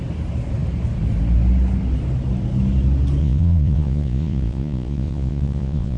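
Road traffic passing, a vehicle's engine rumbling low and growing louder to a peak about three and a half seconds in before easing off.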